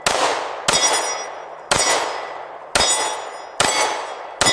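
Springfield Armory Hellcat 9mm subcompact pistol firing six shots, about one a second. After each shot a struck steel plate target rings and fades.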